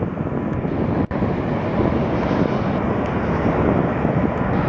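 Steady jet aircraft noise on an airport apron: a dense, even rush with a faint steady whine, broken by a very brief dropout just over a second in.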